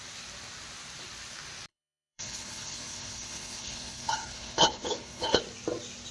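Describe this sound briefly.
Kitchen utensils clinking and knocking against pots and dishes in a run of short, sharp strikes.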